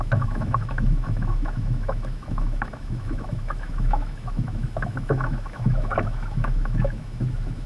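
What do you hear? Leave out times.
Water lapping and slapping against the hull of a Hobie Adventure Island sailing kayak under way, in many small irregular splashes over a low steady rumble.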